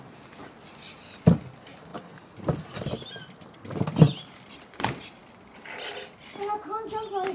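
A bike knocking against a ramp: about five hard knocks spread over four seconds, then a voice talking near the end.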